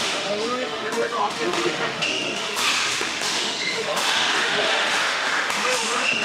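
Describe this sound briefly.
Badminton hall: a steady murmur of crowd voices with frequent sharp knocks of rackets hitting shuttlecocks. A few brief high squeaks come from shoes on the court floor.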